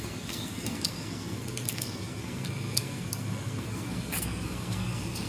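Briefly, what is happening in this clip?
A steady low rumble throughout, with scattered small clicks and crinkles of fingers working rice and chicken chilli in a foil takeaway tray.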